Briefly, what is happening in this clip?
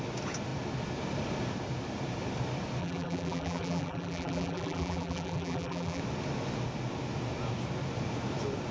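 Steady in-flight cockpit noise of an Airbus A320 on final approach: a constant rush of airflow and air conditioning over a low hum, with a few faint ticks.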